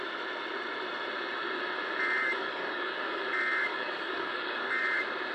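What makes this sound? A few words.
EAS tones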